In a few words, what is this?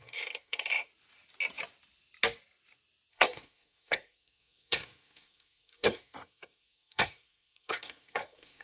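wood chopping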